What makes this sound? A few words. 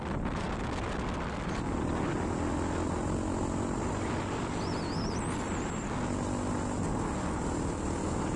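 motorcycle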